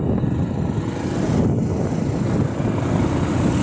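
Motorcycle riding along a road: wind buffeting the bike-mounted microphone over the steady low drone of the engine and tyres, with a brief rush of hiss near the end.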